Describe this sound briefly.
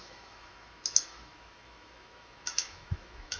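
Computer mouse clicking: about eight short, sharp clicks at irregular intervals, several in quick press-and-release pairs.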